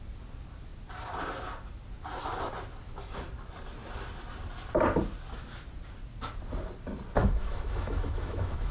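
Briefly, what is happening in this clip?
Paper towel and cloth towel rustling and rubbing in irregular bursts as a kitchen knife is wiped clean between sharpening passes.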